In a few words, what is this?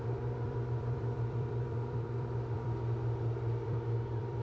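boat engine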